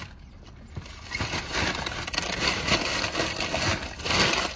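Close rustling and crinkling with scattered crackles, quiet for about the first second and then busier.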